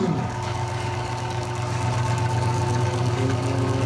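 Belt-driven 13 mm, 1/3 HP benchtop drill press running, its electric motor giving a steady hum. A sharp knock with a quick falling squeak comes right at the start.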